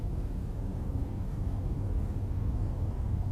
the horn is heard! goodbye! see you!
NM, USA